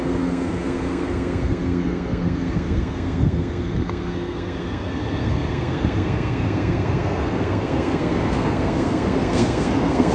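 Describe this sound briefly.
São Paulo Metro trains in a station: the rumble of a train moving along the platform.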